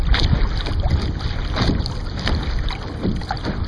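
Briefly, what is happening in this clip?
Water splashing and rushing along the hull of a Sunfish sailboat under way, with wind noise on the microphone.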